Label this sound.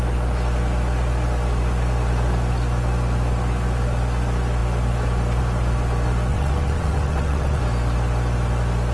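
water pump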